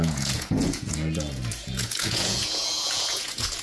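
Plastic wrapper of a hockey card pack crinkling as it is torn open, through the second half. Before it, a child's voice and a sharp knock about a second in.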